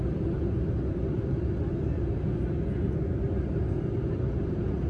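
Boeing 787-8 cabin noise during the climb after takeoff: the jet engines and rushing air heard from a window seat behind the wing, a steady, deep rush with no change.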